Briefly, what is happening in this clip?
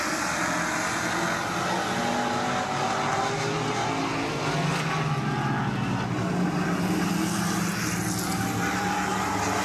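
A pack of Modified race cars running flat out on a paved oval, their engines gliding up and down in pitch through the corners.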